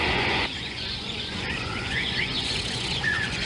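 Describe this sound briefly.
Outdoor bush ambience: many small birds chirping and twittering over a steady background hiss.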